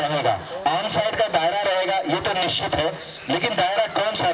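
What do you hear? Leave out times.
A man speaking continuously, as in live match commentary.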